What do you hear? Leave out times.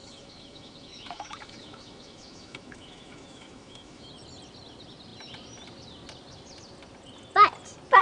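Birds chirping over a steady background hiss.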